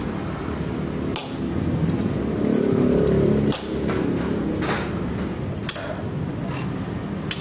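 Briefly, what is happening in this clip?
Iron dagger striking a patch of steel-ring chainmail laid on a tree trunk.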